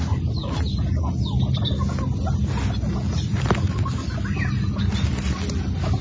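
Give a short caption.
Short, faint high chirping calls, scattered throughout, over a steady low rumble, with a few soft clicks.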